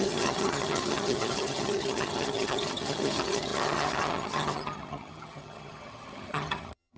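Excavator-mounted rotary drum cutter grinding into rock: a dense mechanical rattle over a steady hum. It drops in level about four and a half seconds in, with a single knock and a brief cut-out near the end.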